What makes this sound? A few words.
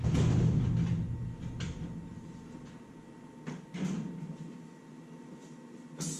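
workshop clatter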